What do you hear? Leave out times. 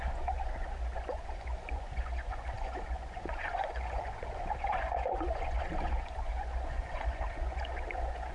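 Muffled underwater noise picked up by a camera in its housing on a speargun: a steady watery hiss and low rumble, with a few short knocks.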